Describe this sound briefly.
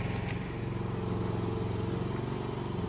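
A mini skid steer's 13-horsepower engine runs steadily near idle, powering the hydraulics of a log splitter attachment.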